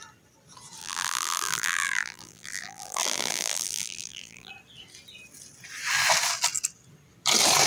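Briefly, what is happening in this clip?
Loose potting soil being scooped and poured into a terracotta pot with a scoop cut from a plastic bottle, in about six separate pours.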